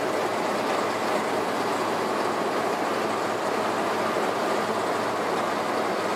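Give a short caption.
Amphibious bus cruising on a river: a steady engine drone mixed with the rush of water along its hull, an even noise with no breaks.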